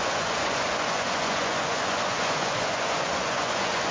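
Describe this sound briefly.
Whitewater rushing steadily through and below the gates of a salmon spawning-channel weir: a loud, even rush of turbulent water.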